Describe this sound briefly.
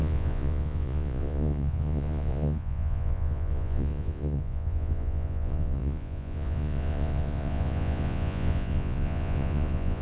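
Motorcycle engine running under way, heavily buffeted by wind noise on the camera microphone.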